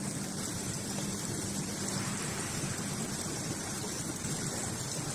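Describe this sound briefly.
Open water running over rocks at the edge of shore ice: a steady rush of flowing water.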